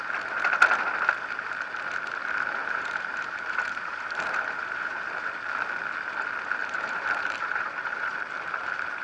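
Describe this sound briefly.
Zenair 701 light aircraft's engine and propeller running steadily at low taxi power as it rolls along a dirt strip, with a few short knocks.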